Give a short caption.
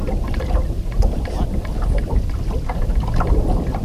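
Wind noise on the microphone and water slapping against the hull of a stationary fishing boat, with scattered small knocks.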